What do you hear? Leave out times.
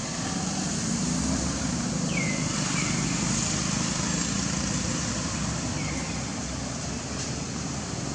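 Road traffic running past.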